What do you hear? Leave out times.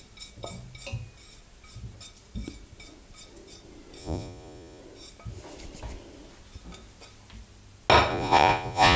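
Spices and herbs being dropped by hand from a plate into a stainless steel stockpot.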